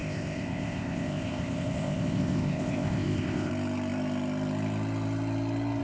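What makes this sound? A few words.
UTV engine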